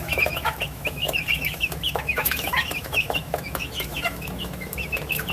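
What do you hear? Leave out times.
A flock of young chickens cheeping continually in short high calls while they eat, with many sharp little taps, the sound of beaks pecking at the feed dish and wooden floor.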